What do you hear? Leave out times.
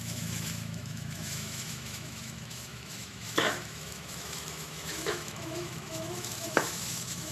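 Paintbrush bristles sweeping over the soil surface of a potted plant, a scratchy hiss, as loose debris is brushed off the growing medium. A few sharp clicks break in.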